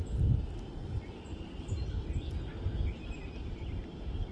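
Outdoor ambience: a low, uneven rumble with scattered short, high bird chirps.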